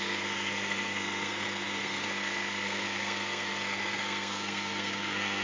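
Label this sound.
engine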